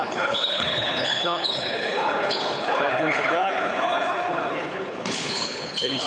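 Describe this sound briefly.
Indoor basketball game on a hardwood court: sneakers squeak in short high-pitched chirps, a basketball bounces, and players call out. It all echoes in a large gym hall.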